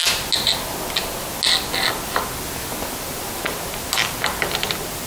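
Scattered light clicks and rattles of a handlebar phone mount's plastic ball-joint arm and clamp being handled and fitted to an electric scooter handlebar, the loudest cluster just after the start and a run of smaller clicks later on.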